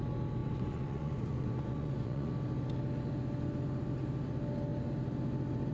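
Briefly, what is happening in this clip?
Steady engine and road noise of a bus at speed, heard from inside the passenger cabin: an even, low rumble with a few faint steady whining tones over it.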